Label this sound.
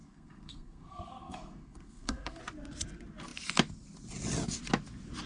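masking tape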